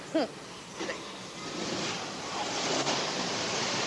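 Street traffic noise: a steady, even rush that swells about one and a half seconds in and holds.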